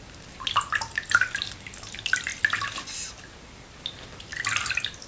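Water from a soaked Beanie Boo plush toy dripping and trickling into a sink of soapy water as it is wrung out by hand, in a cluster of splashy drips followed by a second shorter spell a little after four seconds in.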